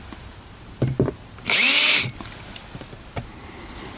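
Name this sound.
cordless drill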